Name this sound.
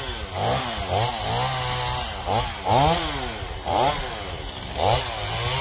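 chainsaw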